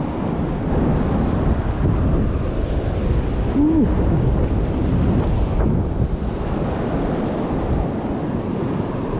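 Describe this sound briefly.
Ocean surf washing in with wind buffeting the microphone: a steady rushing noise.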